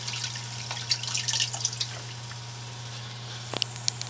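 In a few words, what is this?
dripping water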